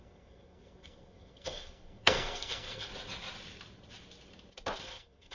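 Meat cleaver chopping through lemongrass stalks onto a wooden cutting board: a few separate, unevenly spaced chops, the loudest about two seconds in, trailing off briefly after it.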